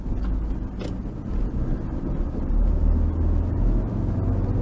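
Car engine and road noise heard from inside the cabin while driving, a steady low rumble that grows louder about three to four seconds in, with one sharp click about a second in.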